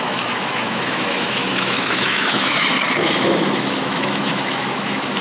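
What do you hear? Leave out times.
Cross-country skis swishing and scraping on a groomed snow track, growing louder as a skier glides up close.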